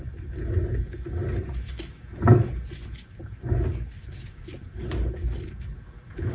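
A torque converter being rotated back and forth by hand as it is pushed onto the input shaft of a Ford 5R55S automatic transmission. It makes low rubbing and soft bumps about once a second, with one sharper knock about two and a half seconds in. The distinct clunks that mark the converter dropping into engagement are not heard, so it is not yet fully seated.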